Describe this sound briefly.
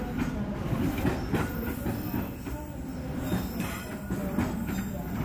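Container flat wagons of a freight train rolling past, their wheels clattering over the rail joints with an irregular run of metallic clanks over a steady low rumble, and a faint wheel squeal now and then.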